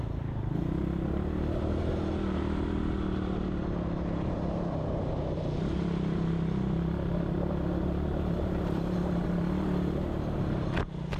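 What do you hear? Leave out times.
ATV engine running under way, its pitch dipping and rising now and then as the throttle changes.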